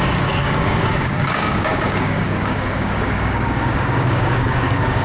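A few sharp clicks and knocks of a plastic PVC pipe and wires being handled, bunched together a little after a second in, over a steady low background rumble.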